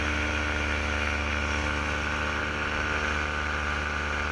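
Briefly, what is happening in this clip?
Renegade paramotor engine and propeller running at a steady throttle in flight, one unbroken drone with no change in pitch.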